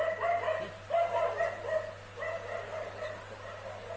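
Dog barking repeatedly in short, yelping barks, loudest over the first two seconds and then carrying on more softly, over a steady low hum.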